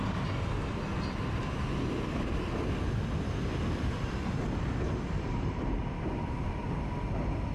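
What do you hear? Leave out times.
Electric commuter train passing over an elevated railway bridge.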